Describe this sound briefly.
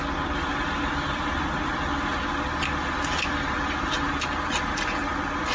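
Steady low hum of a car.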